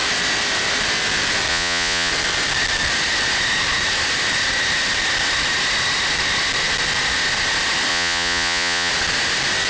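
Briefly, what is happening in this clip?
Big-block Chevrolet V8 of a dirt modified race car running hard at race speed, heard from an onboard camera: a loud, steady engine noise whose pitch wavers up and down through the laps.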